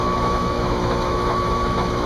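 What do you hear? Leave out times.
Drill press running steadily with a constant motor hum, its spinning abrasive pad engine-turning swirls into a metal dashboard insert, with a few faint ticks.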